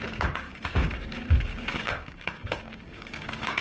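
Fingers tapping and pressing at the perforated cardboard doors of a Dairy Milk chocolate advent calendar: a string of irregular sharp taps and small cardboard clicks, with a few dull knocks.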